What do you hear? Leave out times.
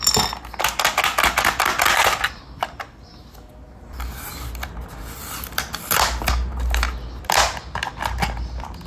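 Camera clicks and handling noise.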